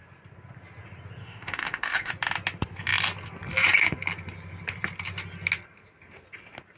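Banana flower being taken apart by hand: crisp snapping and rustling as a bract is peeled back and the florets are pulled off and dropped into a steel bowl. The clicks come in a dense run, loudest about four seconds in, over a faint low hum that stops near the end.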